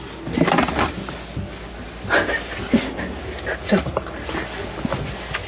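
Two sharp knocks about a second apart, then softer scattered taps and rustles of things being handled.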